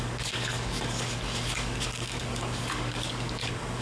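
Planner sticker sheet being handled and stickers peeled off their backing: a few short papery crackles spread over the four seconds, over a low steady hum.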